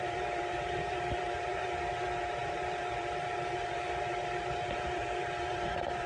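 Steady background hum and hiss with a constant faint tone, and a few light taps and rustles of the phone being handled near the end.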